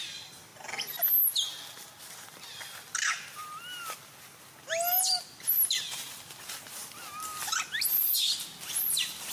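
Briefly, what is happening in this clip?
Macaques calling: scattered short arching coos and squeaks.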